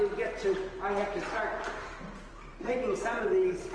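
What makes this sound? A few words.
voice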